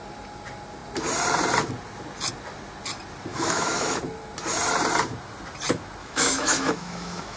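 Epson R1400 inkjet printer, converted for UV LED printing, running: four short mechanical runs of about half a second each, with single clicks between them.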